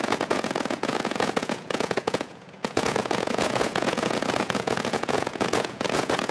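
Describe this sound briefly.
Aerial fireworks display by Fratelli Ponte: a dense, continuous barrage of shell bursts and crackling.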